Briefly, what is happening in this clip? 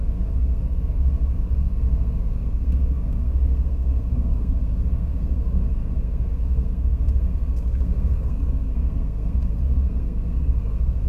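A steady low rumble with a few faint ticks.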